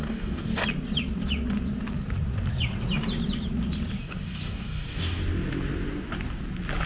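Birds chirping: many short, quick chirps that slide downward, clustering about half a second in and again around two and a half seconds in, over a steady low rumble.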